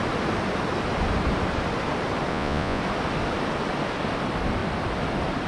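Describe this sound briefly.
Steady rushing of a fast stream of water.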